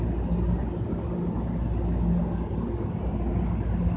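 Train of multilevel coaches hauled by an ALP-45DP diesel locomotive, running with a steady low rumble and a droning hum that comes and goes.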